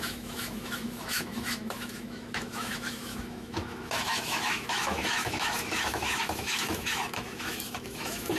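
A metal utensil stirring in a stainless steel saucepan, scraping and clinking against the pot in quick strokes. The clinks are sparse at first and come thick and fast from about three and a half seconds in. Near the end a wooden spoon turns ground beef in a frying pan.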